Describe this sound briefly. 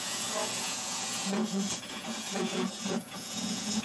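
Steel scraper cutting the inside of a solid brass blank spinning on a wood lathe.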